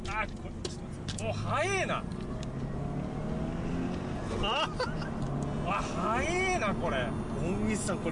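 Turbocharged Toyota 86's 2.0-litre flat-four engine running under way, heard from inside the cabin as a steady low note whose pitch steps up and down. Voices exclaim and laugh over it several times.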